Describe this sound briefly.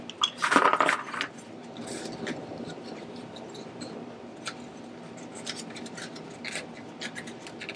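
Rattan basket reed being pushed and pulled under the woven weavers: irregular crackles, clicks and rubbing as the reed end is threaded down through the weave.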